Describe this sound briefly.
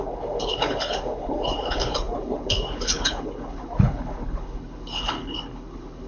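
Knife scoring frankfurter sausages on a cutting board.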